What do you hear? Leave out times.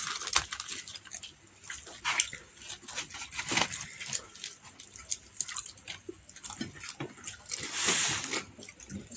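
Close-up eating sounds: crispy fried chicken torn apart by hand and chewed, with many small crackles and clicks.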